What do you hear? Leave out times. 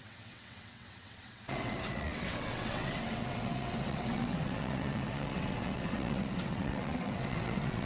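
Heavy machinery's diesel engine running under load.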